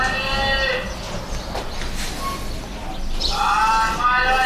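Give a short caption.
Chalk squealing against a chalkboard as an arc is drawn: two long, high squeals.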